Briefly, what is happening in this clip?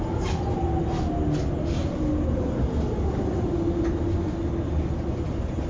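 E231-500 series Yamanote Line electric train slowing down. Its traction-motor whine falls steadily in pitch over a heavy rumble of wheels on rail, heard from inside the car.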